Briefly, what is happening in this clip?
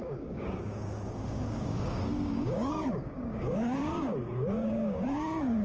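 Supafly Flipmode FPV quadcopter's brushless motors and propellers whining.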